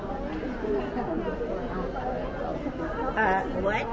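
Indistinct chatter of many shoppers talking at once in an enclosed mall. Near the end, one nearer voice briefly rises above the rest.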